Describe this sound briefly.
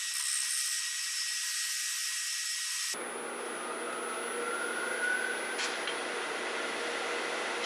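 Grizzly wood lathe's motor whining as it spins up, the pitch rising.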